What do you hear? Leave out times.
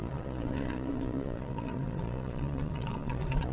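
Farm truck engine running, heard from inside the cab while driving, its steady hum breaking off and coming back a few times as the driver shifts gears, with a few light rattles.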